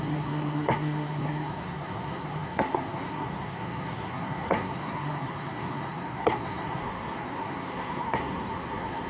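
Five sharp wooden knocks, evenly spaced about two seconds apart: a stick being swung hard against another stick to break it.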